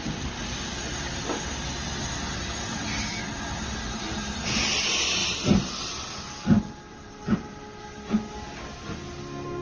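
LMS Stanier Black Five 4-6-0 steam locomotive no. 5428 getting under way, with a steady hiss of escaping steam. About halfway there is a louder burst of hiss from the open cylinder drain cocks, then five exhaust chuffs that come slightly faster each time.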